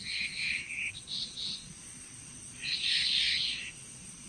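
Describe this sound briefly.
Chorus of frogs calling: many short, rapidly pulsed calls coming in irregular, overlapping bursts.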